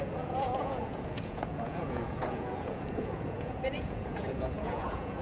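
Busy pedestrian street ambience: passers-by talking in snatches over a steady city background hum, with scattered light clicks.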